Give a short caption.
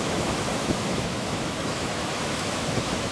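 Storm waves breaking and washing over a pebble beach: a steady, heavy surf with no let-up. Wind buffets the microphone.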